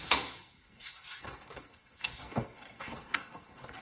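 Pantry shelves being rummaged through: a sharp knock just after the start, then scattered lighter knocks and rustles as boxes and packages are moved about.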